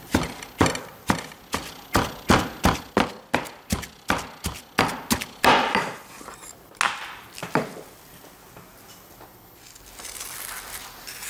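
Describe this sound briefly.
Stone pestle pounding basil leaves into a paste in a heavy stone mortar.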